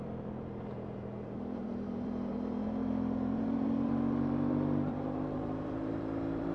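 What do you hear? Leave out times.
Aprilia Tuono 660's parallel-twin engine under way, its pitch rising and falling with the throttle.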